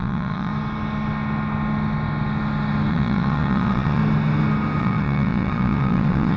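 Heavy diesel farm machinery running steadily under load, a loud engine drone with a constant low hum that grows somewhat louder over the first few seconds.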